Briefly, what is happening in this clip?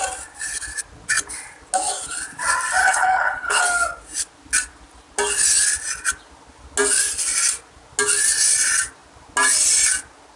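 A metal fork scraping and tapping on a ceramic plate as instant noodles are tossed with their seasoning, in uneven strokes.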